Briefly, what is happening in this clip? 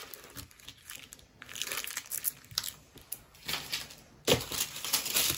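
Soft crinkling and rustling of small stacks of paper nail water-decal sheets being handled and set down on a desk.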